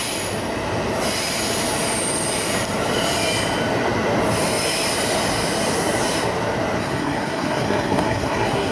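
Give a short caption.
Electric commuter train, a JR East E531 series, running along curved track, its wheels squealing high-pitched on and off over the steady rumble of the cars.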